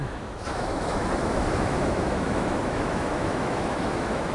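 Ocean surf breaking and washing up the beach: a steady rush of water that grows louder just under a second in as a wave comes in.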